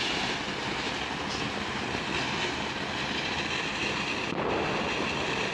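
Fountain firework spraying sparks with a steady hiss, and one sharp crack about four and a half seconds in.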